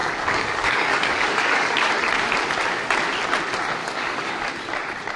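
Audience applauding: many hands clapping that starts at once, holds steady, and fades out over the last second or so.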